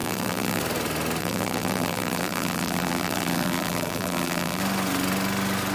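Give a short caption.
Gasoline walk-behind push mower's single-cylinder engine running steadily as it is pushed through tall grass.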